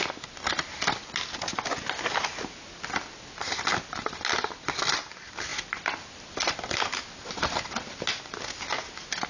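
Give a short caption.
Origami paper crinkling and rustling as it is folded and creased by hand, with irregular crackles and small taps.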